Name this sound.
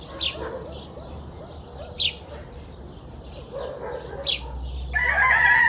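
rooster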